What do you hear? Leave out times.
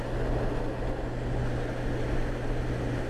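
Honda GL1800 Gold Wing on the move: the flat-six engine's steady drone mixed with rushing wind and road noise, holding an even pitch with no revving or gear changes.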